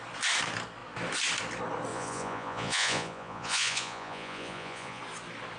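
Four sharp plastic snaps from toy foam-dart revolvers' spring mechanisms, in two pairs within the first four seconds.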